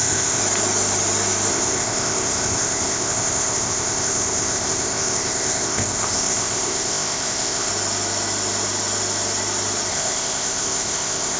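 Steady hiss with a low mains-like hum under it, the background noise of a workbench while soldering. One faint click about five and a half seconds in.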